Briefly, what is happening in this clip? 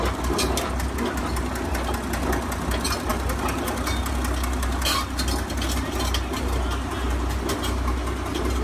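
Caterpillar Siamese Twin D8 crawler's diesel engines running steadily as the machine drives off under way, with many short sharp clanks scattered over the engine drone.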